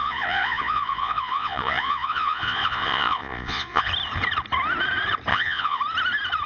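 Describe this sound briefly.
Axial AX10 RC rock crawler's electric motor and gear train whining close to the frame-mounted camera, rising and falling in pitch as the throttle changes, with knocks and scrapes of the tyres and chassis against rock.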